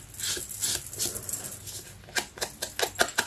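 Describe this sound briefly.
Ink blending tool with a foam pad rubbed and dabbed along the edges of a folded paper pocket, inking them lightly.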